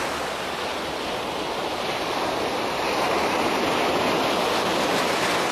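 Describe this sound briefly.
Small waves breaking and washing up a sandy beach.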